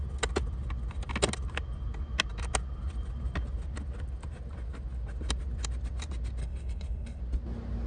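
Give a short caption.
A bolt run in by hand with a red-handled hand driver.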